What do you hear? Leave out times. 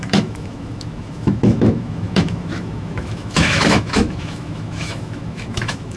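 Notched steel trowel scraping and knocking across an OSB countertop as it spreads vinyl tile adhesive. Repeated short strokes.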